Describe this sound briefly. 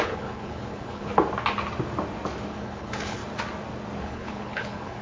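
Irregular light clicks and clinks of small metal parts handled by hand: a floorboard mounting adapter, spacer and pin being fitted and tried against each other.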